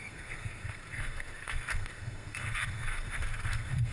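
Mountain bike rolling down a rocky trail: a low, continuous rumble with irregular knocks and rattles as the tyres and frame go over stones.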